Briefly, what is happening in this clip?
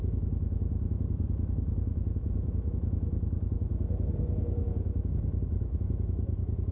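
Polaris RZR side-by-side's engine idling steadily at about 1,300 rpm, heard from inside the cab as an even, rapid low pulsing.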